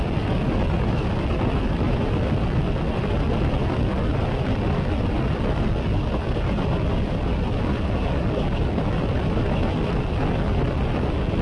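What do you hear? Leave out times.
BMW K1600 GT motorcycle cruising at steady highway speed, around 85 mph on cruise control: a constant rush of wind and road noise over the smooth inline-six engine, with no change in speed or revs.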